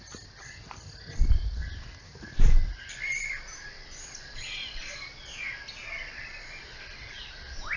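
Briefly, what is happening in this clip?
Birds chirping and calling over a steady high-pitched insect drone.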